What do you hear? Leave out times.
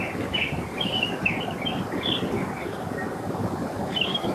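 Bird calls.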